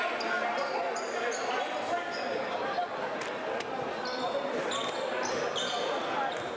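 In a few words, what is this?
basketball game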